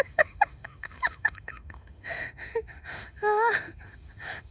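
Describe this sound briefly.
A person laughing: a quick run of "ha" pulses.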